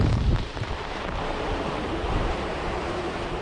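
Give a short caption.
Heavy rain pouring steadily.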